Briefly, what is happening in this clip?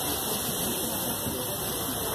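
Steady hiss while passengers board a metro train.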